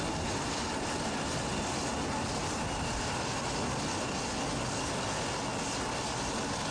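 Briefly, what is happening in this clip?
Kawasaki C-2 military transport's two General Electric CF6 turbofan engines at take-off thrust as it lifts off and climbs away.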